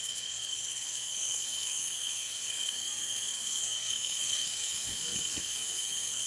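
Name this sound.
cricket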